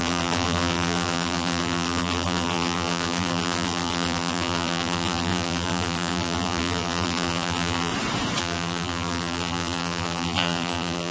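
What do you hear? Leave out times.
Steady machinery noise of a steel coil processing line running, with steel strip unwinding off a hydraulic decoiler and feeding through a roller leveler.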